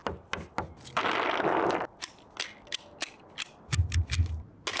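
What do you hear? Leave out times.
Rifle being handled: a series of separate sharp metallic clicks and clacks from its parts and magazine.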